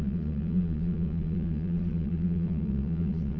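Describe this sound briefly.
Cabin sound of a Bombardier CRJ-200 regional jet: its rear-mounted General Electric CF34 turbofans running at low taxi power with a steady hum over a low rumble.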